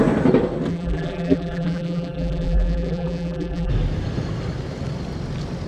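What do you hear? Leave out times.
Car running and moving, heard from inside its cabin: a steady low engine hum with road noise that swells a few times.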